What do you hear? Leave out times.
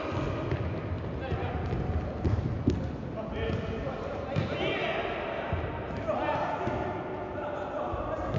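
Futsal ball being kicked and bouncing on the hard court floor, with short knocks throughout, while players shout calls to one another in a large sports hall.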